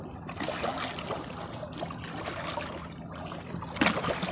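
Water lapping and trickling against the hull of a small outrigger boat, with a few brief knocks, the plainest about four seconds in.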